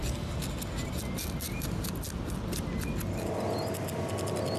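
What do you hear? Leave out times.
Steel knife blade scraping scales off a small sunfish on a wet wooden board.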